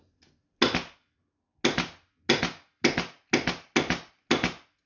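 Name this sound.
knocks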